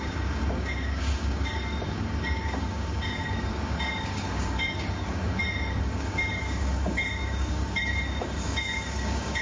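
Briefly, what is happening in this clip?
Amtrak GE P42DC diesel locomotives rolling into a station stop: a steady low engine rumble.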